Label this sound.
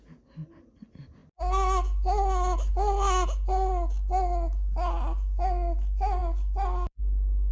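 laughter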